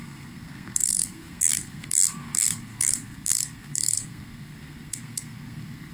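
A wristwatch being handled: seven short ratcheting bursts about half a second apart, then two light clicks.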